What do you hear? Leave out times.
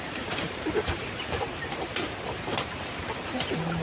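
Chickens clucking, with scattered sharp clicks and taps throughout.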